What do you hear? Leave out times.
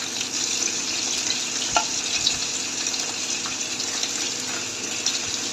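Lemongrass-and-chili-coated fish frying in hot oil in a nonstick pan: a steady sizzling hiss with occasional pops.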